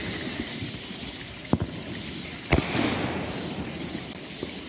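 Nuclear Power brand firework rocket bursting overhead after its climb: a sharp bang about 1.5 s in, then a louder bang nearly three seconds in, followed by a fading hiss as the stars burn out.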